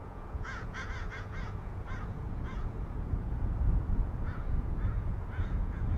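A bird calling in short repeated calls: a quick run of about five about half a second in, then single calls roughly half a second apart. Beneath them a low rumble builds steadily louder.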